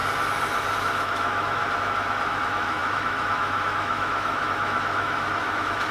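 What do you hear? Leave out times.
Metal lathe running steadily with a brass piston turning in the chuck, a constant mechanical hum with a high whine from the drive.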